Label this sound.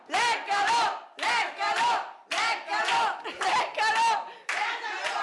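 crowd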